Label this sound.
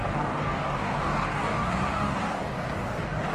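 diesel truck engine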